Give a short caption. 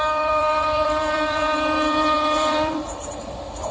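Two long blasts of an Indian Railways WAP-7 electric locomotive's horn as it approaches an express through a station without stopping.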